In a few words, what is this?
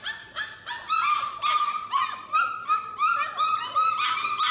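puppy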